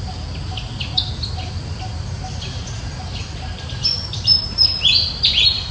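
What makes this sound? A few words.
bird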